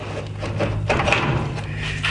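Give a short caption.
Plastic Tesla Model 3 headlight assembly being turned and shifted on a wooden workbench: scraping and rustling with a few light knocks. A steady low hum sits underneath.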